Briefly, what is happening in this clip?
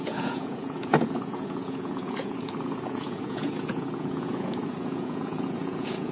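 Engine running at a steady low drone, with a few sharp knocks and clicks over it.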